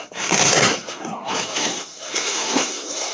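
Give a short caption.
Plastic stretch wrap and cloth packing crinkling and rustling as they are pulled off by hand, in irregular bursts with a few sharper crackles.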